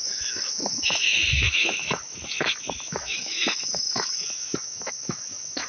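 Steady high-pitched insect chorus in woodland, with irregular footsteps crunching on a dirt path; one step is louder, a little under three seconds in.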